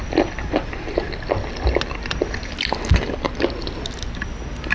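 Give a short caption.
A person chewing and biting food close to the microphone.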